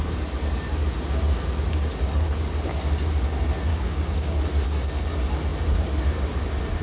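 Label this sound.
cricket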